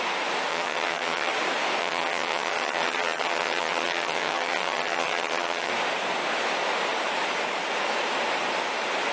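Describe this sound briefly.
Heavy rain falling on wet ground: a steady, even hiss.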